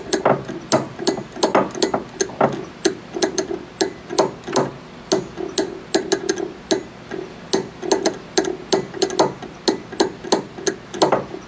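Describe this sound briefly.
Telegraph straight key sending a Morse code station ID: the key contacts click sharply and unevenly in dots and dashes, with a low keyed tone sounding in short and longer pieces along with the clicks.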